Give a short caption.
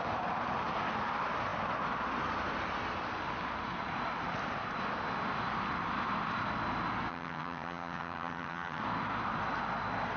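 Jet engines of a Boeing 777 airliner running on the runway.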